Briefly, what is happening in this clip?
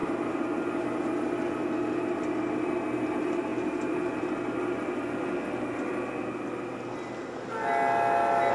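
O scale model diesel locomotive's onboard sound system and the train running on the track.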